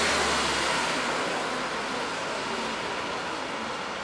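A car passing on the street, its tyre and road noise fading away as it moves off.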